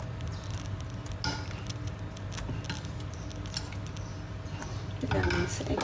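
Wooden chopsticks tapping and clinking against a stainless steel soup pot: a single tap about a second in, then a quick cluster of clinks near the end.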